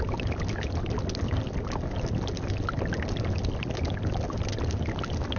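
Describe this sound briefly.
Bubbling cauldron: liquid boiling and gurgling steadily, with a constant scatter of small irregular pops.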